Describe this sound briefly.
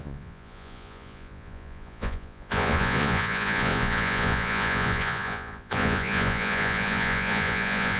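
Panasonic countertop blender puréeing deseeded chillies with a little water. After a few light clicks of handling.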